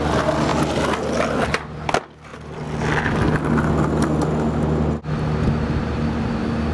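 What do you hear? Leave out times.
Skateboard wheels rolling over rough concrete with a steady low rumble, broken by several sharp clacks of the board popping and landing.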